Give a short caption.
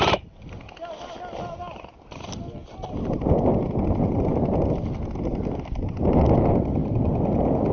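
Systema PTW electric airsoft rifle firing short full-auto bursts.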